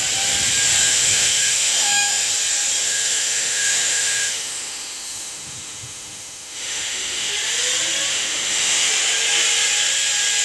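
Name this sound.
power tool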